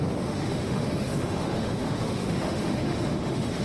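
Motorboat engine running steadily under way, a continuous low drone.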